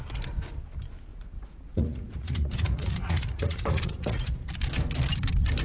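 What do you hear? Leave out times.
Repeated metallic clanks, knocks and clinks from hand work with tools on a manure spreader's floor conveyor chain and slats, over a steady low rumble.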